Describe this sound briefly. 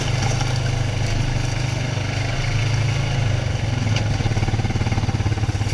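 An ATV engine running at a fairly steady speed as the quad rides along a dirt trail.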